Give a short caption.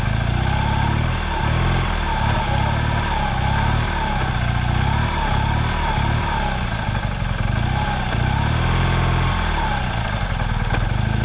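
Onboard sound of a motorcycle riding a circuit: the engine running with its pitch rising and falling through the corners, under a heavy rumble of wind on the microphone.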